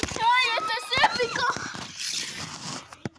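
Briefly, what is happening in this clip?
Children's voices, high-pitched and excited, with no clear words, in a small room.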